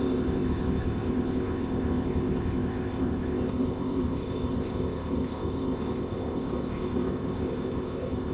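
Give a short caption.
Steady low electrical hum, unchanging throughout.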